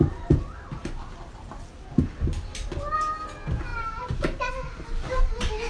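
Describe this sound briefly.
A utensil stirring thick hot-process soap batter in an electric roaster pan, giving irregular soft knocks and scrapes against the pan, with a child's voice faintly in the background.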